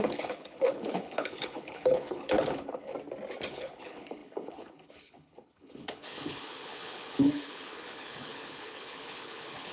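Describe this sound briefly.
Dishes washed by hand in a soapy stainless steel sink: rubber-gloved hands scrubbing ceramic plates, with irregular rubbing, small knocks and sloshing.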